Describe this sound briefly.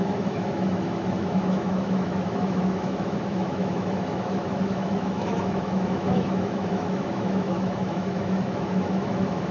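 Steady drone of ship's engine-room machinery with a strong low hum, loud and unchanging.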